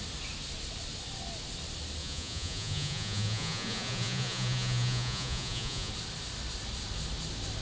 Xinlong Park, Da'an Dist. - Cicadas and Birds
in the Park, Cicadas cry, Bird calls, Traffic Sound